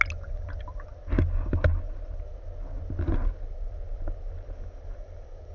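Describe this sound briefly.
Water gurgling and sloshing around an underwater camera, with a deep rumble throughout.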